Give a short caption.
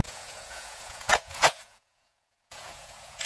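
Car tyre rolling onto a row of stacked wafer ice-cream cones.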